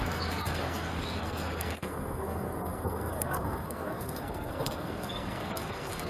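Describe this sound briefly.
Light ticking and patter of Shiba Inu paws and claws on concrete over a quiet outdoor background, with a few faint bird chirps.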